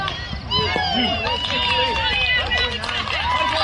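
Spectators and players at a youth baseball game shouting and yelling at once, with many voices overlapping in rising and falling calls, as a play is made at second base.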